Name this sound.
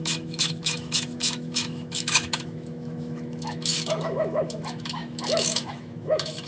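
ratchet wrench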